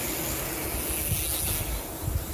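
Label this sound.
rustling grass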